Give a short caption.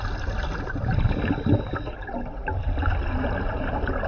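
Scuba diver's exhaled bubbles from an open-circuit regulator, heard underwater: rumbling, gurgling surges that come and go with each breath, with quieter gaps between them.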